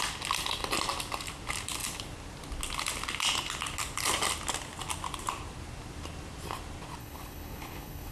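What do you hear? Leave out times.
Foil wrapper of a Pokémon trading-card booster pack crinkling as it is opened and the cards slid out.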